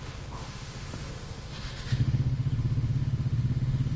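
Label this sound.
motorcycle engine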